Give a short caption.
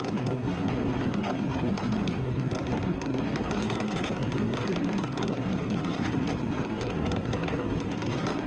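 Diesel railbus running at speed, heard from the driver's cab: a steady engine drone mixed with rumbling wheel-on-rail noise.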